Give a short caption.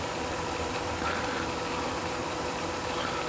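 Steady low background hum with a few faint, short clicks scattered through, from a laptop touchpad being clicked.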